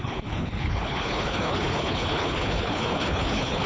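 Strong wind, around 35 knots, buffeting the microphone, with sea water rushing and breaking around a yacht sailing fast through big waves. The noise is loud and steady, heaviest in the low rumble.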